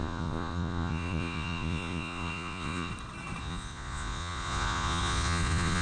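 City bus running, its engine and road rumble heard from inside the bus. A thin high tone sounds for about two seconds starting about a second in, and the noise brightens near the end.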